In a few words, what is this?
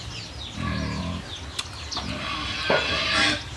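eating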